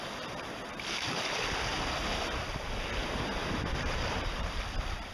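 Wind blowing across the microphone, a low rumble that picks up about two seconds in, over the steady hiss of small waves and shallow surf.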